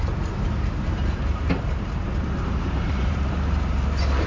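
Diesel engine of a Lonking CDM6225 crawler excavator running steadily with a low rumble as the machine tracks across a dirt lot. A single sharp click comes about one and a half seconds in.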